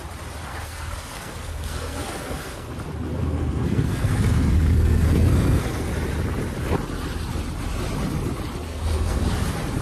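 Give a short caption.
The car ferry Harukaze under way.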